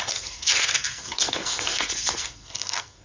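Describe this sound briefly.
Paper rustling and crinkling as the pages of a paperback book are handled.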